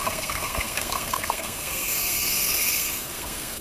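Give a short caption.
Scuba regulator breathing heard underwater.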